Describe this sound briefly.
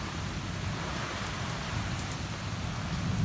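Heavy rain pouring steadily onto a wooden deck and the surrounding trees in a thunderstorm.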